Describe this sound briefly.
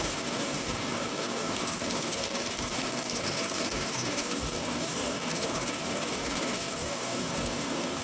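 Hand-sanding a wooden shotgun-stock comb with sandpaper: a steady scratchy hiss of abrasive rubbing on wood, with a few faint clicks.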